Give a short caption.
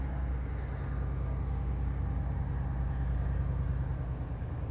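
Irish Rail 071 class diesel locomotive.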